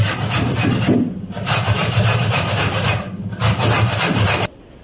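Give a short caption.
Raw carrots being grated on a hand-held metal grater: quick rasping strokes.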